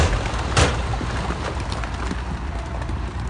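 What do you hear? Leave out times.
Heavy dump truck's diesel engine running with a steady low rumble, with sharp clanks and knocks scattered through.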